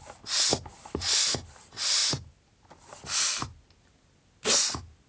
fietspomp studio
studio-recording of pumping air with a bicyclepump